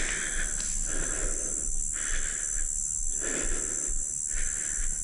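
Steady high-pitched chorus of insects, with soft irregular noises close to the microphone about once a second.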